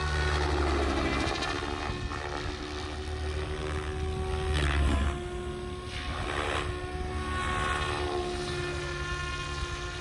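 SAB Goblin 700 electric RC helicopter flying aerobatics. Its rotor blades whoosh over a steady whine from the brushless motor and drivetrain, and the sound swells suddenly and loudly about four and a half seconds in.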